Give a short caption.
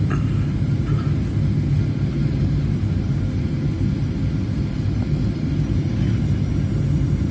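Steady low rumble of a jet airliner's engines and rushing air, heard inside the passenger cabin during a low approach, with a faint steady whine above it.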